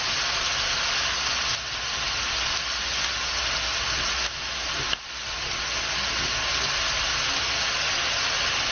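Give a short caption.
Beef and onions sizzling as they brown in a stainless steel pan, a steady hiss over a low hum.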